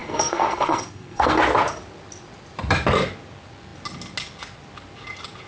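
Small metal tool parts clinking and rattling in the hands as a small bearing puller is taken out and handled. There is a louder clatter about a second in and another about two and a half seconds in, then a few light metallic clicks.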